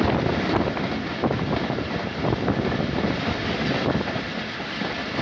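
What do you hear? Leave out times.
Passenger train coach running along the track, heard from its open door or window.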